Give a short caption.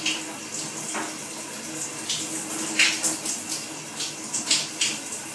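Paper pages of a picture book being handled and turned by a small child: many short, soft rustles and page flicks, over a faint steady hum.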